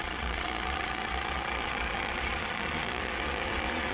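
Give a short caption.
Racing kart engine running at speed, heard through an onboard camera on the kart.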